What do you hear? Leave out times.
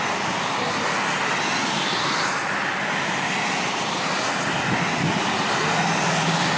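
An aircraft flying past: steady engine noise whose tone slowly shifts as it goes by.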